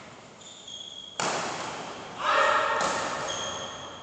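Badminton rally in an echoing hall: two sharp racket hits on the shuttlecock about a second and a half apart, with high shoe squeaks on the court floor. Between the hits comes a short, loud shout from a player.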